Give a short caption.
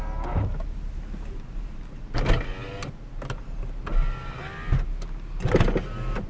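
Electric power-window motors of a 1994 Toyota Aristo sedan, run in about a dozen short bursts, each a brief whine that bends in pitch, with sharp switch clicks between them over a steady low hum.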